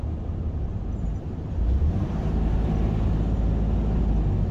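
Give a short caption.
The diesel engine of a loaded tractor-trailer heard from inside the cab, a steady low drone over road noise that rises and falls several times with engine speed on a winding mountain road.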